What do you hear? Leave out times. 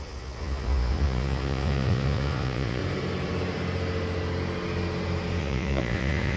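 East Midlands Railway diesel multiple unit departing.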